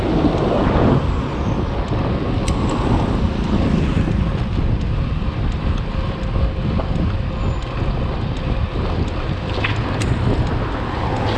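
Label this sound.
wind noise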